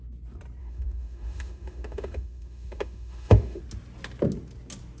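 Irregular knocks, clicks and rustles of a vacuum hose and metal wand being handled, with a loud thump about three and a half seconds in and a smaller one a second later.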